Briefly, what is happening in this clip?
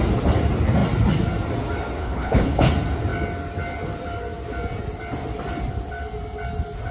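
Keisei electric commuter train pulling away along a station platform: its motor whine rises in pitch as it accelerates, under a steady rumble and clatter of wheels on the rails as the cars pass.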